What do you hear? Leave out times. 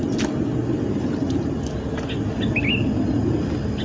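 A small bird gives a short chirp.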